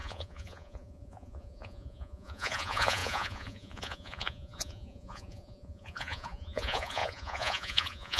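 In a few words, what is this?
water splashing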